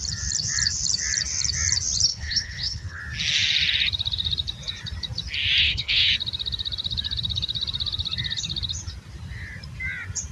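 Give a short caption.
Small birds chirping and trilling in long, rapid, high-pitched runs with short pauses between them, over a steady low rumble of wind on the microphone.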